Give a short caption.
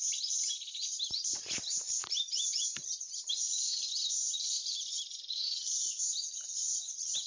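Dense, continuous high-pitched chirping and twittering of many small birds calling over one another.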